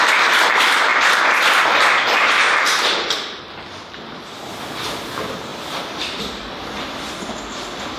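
Audience applauding, a dense crackle of clapping that stops about three seconds in, leaving quieter room noise with a few faint knocks.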